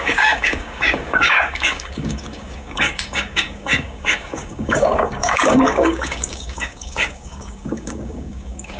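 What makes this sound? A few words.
duck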